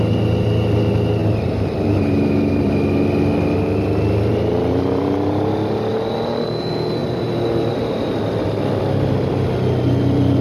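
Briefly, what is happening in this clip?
Motorcycle engine running under changing throttle, its pitch rising and falling again and again as the bike accelerates and eases off through a run of curves, with steady wind noise underneath.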